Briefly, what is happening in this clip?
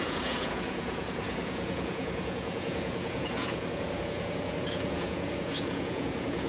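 Farm tractor's engine running steadily while it pulls a passenger trailer along a road, with a few short knocks and rattles from the ride.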